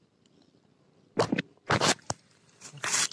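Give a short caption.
Close-up crunching and rustling of dry grass and reeds.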